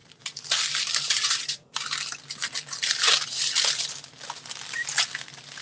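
Small plastic packets of diamond-painting drills crinkling and rustling as they are sorted by hand, in irregular bursts that begin about half a second in.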